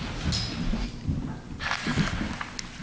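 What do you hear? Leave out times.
Room noise of people moving about: a low rumble of shuffling and handling, several sharp clicks and knocks, and a faint murmur of indistinct voices.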